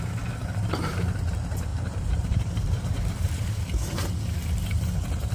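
Wood fire burning in a small twig stove: a steady low rumble with a few faint crackles.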